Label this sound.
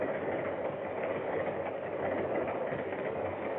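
train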